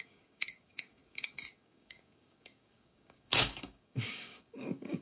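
Balisong trainer with freshly oiled pivots being flipped by hand: a run of light, sharp clicks as the handles swing and tap together, then one loud clack about three and a half seconds in, followed by a brief rustle.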